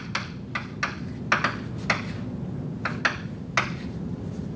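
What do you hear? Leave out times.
Chalk tapping and scratching on a blackboard as equations are written.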